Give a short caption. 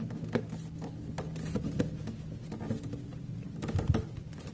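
Fingers handling the hard plastic casing of a toy washing machine.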